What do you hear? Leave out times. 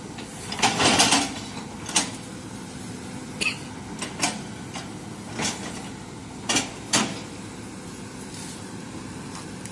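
Hitachi hydraulic excavator's diesel engine running steadily under hydraulic load as the bucket digs and dumps soil, with repeated sharp clanks and knocks from the bucket and linkage.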